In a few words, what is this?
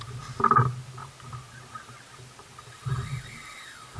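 kayak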